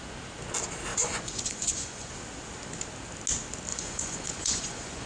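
Felt-tip marker faintly scratching on paper as two small circles are drawn, followed by two sharp clicks about a second apart.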